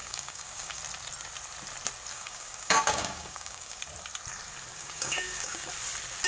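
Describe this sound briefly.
Sliced shallots and curry leaves sizzling in hot oil in a stainless steel pot, a steady hiss.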